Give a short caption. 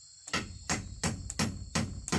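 Hammer blows on wood.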